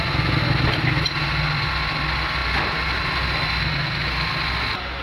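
A motor or engine running steadily, with an even low throbbing and a thin high whine over it.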